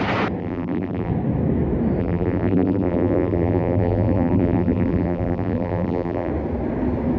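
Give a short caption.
Jet noise from T-50B trainer jets flying overhead in formation: a loud, wide rushing sound with a sweeping tone as they pass.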